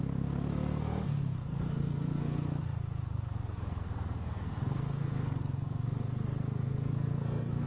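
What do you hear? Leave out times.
Bajaj Boxer's single-cylinder four-stroke engine running under way, its revs climbing in long rising sweeps and dropping back sharply several times.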